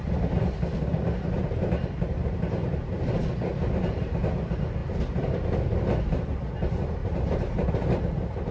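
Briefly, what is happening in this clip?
Steady rumble of a GO Transit bi-level passenger coach rolling along the track, heard from inside the coach, with a few faint clicks of the wheels over the rails.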